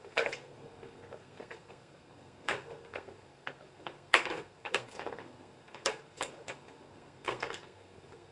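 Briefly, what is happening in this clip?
Kitten batting at a plastic ball-track cat toy.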